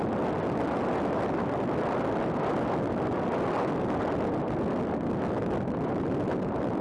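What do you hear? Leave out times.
Loud, steady wind rush buffeting the microphone, mixed with the road noise of a moving car.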